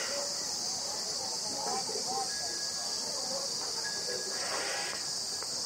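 Steady high-pitched hiss of background noise, with faint scattered sounds and a few light clicks.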